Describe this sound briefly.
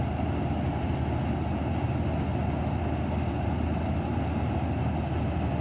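Lovol RG108 crawler combine harvester running steadily while cutting rice, its engine and harvesting machinery making a constant drone.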